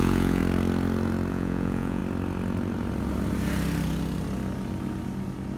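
Road traffic passing close by: a motor vehicle's engine, loudest at the start and fading away, with another vehicle rushing past about four seconds in.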